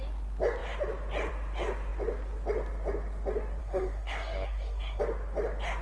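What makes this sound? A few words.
dog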